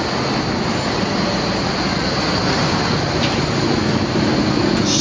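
Triumph Stag's 3.0-litre V8 running steadily as the car creeps past close by in slow town traffic, with general traffic noise around it.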